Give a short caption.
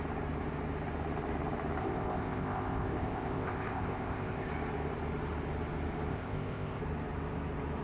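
Helicopter circling overhead, its rotor making a steady low drone with a fast rhythmic throb.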